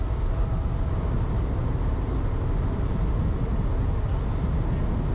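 Wind rushing over the microphone of a handlebar-mounted camera, mixed with tyre hum on asphalt, as a bicycle descends a paved road at speed. The noise is steady and loud throughout.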